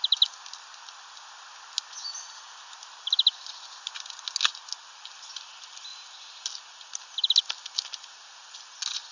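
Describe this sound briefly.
Irregular sharp clicks and taps from European greenfinches and goldfinches cracking sunflower seeds and pecking at a feeder tray, with short high chirps now and then over a faint steady hiss.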